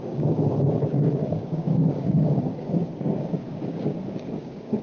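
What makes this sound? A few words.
thunder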